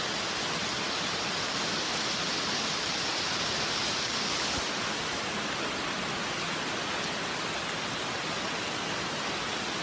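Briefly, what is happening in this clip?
Steady rain falling on jungle foliage and wet leaf litter, a dense even hiss.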